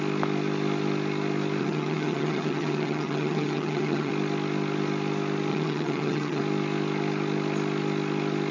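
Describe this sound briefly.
Aquarium pump's steady electric hum, an even low drone that does not change.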